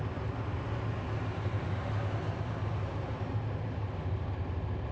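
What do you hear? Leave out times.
Cummins ISL9 inline-six diesel engine of a NABI 40-SFW transit bus, heard from inside the bus with the HVAC off.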